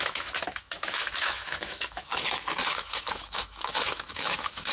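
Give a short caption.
Sheets of paper being handled close up: rustling, crinkling and tearing in a dense run of short, scratchy strokes.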